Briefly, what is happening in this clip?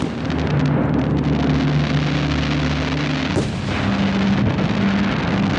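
Fireworks display.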